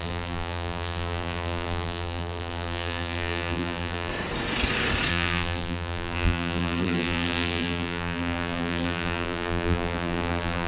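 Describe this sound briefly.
Road traffic: vehicles passing.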